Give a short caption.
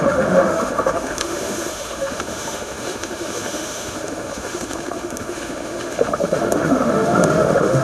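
A scuba diver breathing slowly through a regulator.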